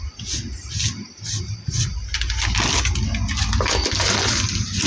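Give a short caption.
Crumpled plastic sheet and paper towel crinkling as they are handled.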